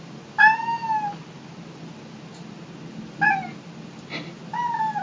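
Tabby cat meowing three times, each call rising then falling in pitch, the middle one short: crying to be let out of a closed door.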